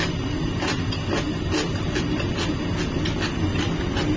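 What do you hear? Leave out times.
Raw cucumber being bitten and chewed: scattered small crisp crunches and clicks.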